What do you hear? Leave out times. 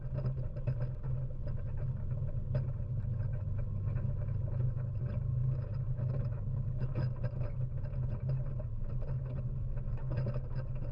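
ATV engine running steadily as the quad drives across rough dirt: a constant low hum, with frequent small clicks and rattles over it.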